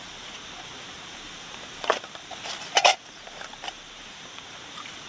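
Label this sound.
mess tin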